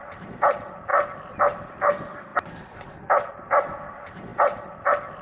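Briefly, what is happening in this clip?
A dog barking repeatedly.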